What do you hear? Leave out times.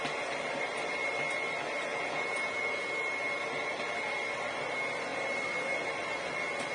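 Handheld hair dryer running steadily on long hair, a steady rush of air with a thin motor whine. It is a small personal-use dryer rather than a salon model, and the user finds it weak.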